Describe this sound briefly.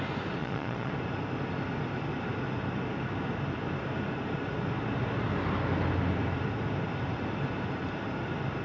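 Steady drone of a car running, heard from inside the cabin: a low hum with a held ladder of even tones.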